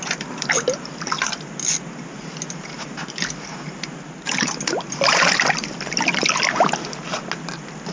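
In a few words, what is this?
fish landing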